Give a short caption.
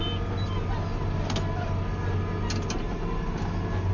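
Case IH 7130 tractor's diesel engine running steadily under load while pulling a harrow, heard from inside the cab.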